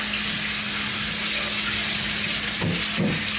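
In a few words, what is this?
water tap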